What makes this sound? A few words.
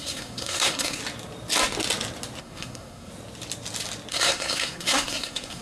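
foil wrapper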